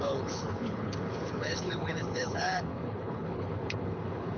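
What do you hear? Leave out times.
Steady road and engine noise inside a moving car's cabin.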